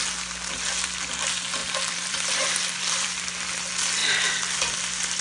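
Food sizzling in a pan on the stovetop, a steady crackly hiss, with a low steady hum underneath.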